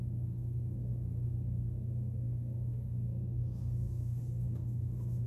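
A steady low hum runs unchanged, with a few faint clicks near the end.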